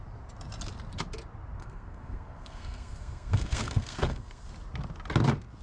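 A heavy finned metal car amplifier being lifted and set down among other amps, loose cables and plastic bags: scattered clunks, knocks and rattles. The loudest knocks come about three to four seconds in and again about five seconds in.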